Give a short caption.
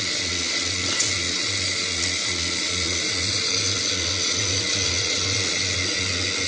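Kitchen tap running a thin stream of water into a sink, heard as a steady hiss.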